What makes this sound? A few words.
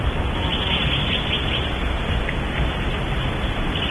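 owl chick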